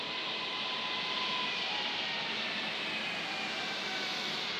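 Regional electric multiple unit passing close by and slowing, its motors giving a whine that slowly falls in pitch over a steady rumble of wheels and running noise.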